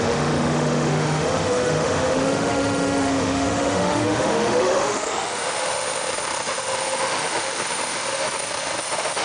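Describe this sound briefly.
Twin-turbocharged Buick Grand National V6 running hard on a chassis dyno.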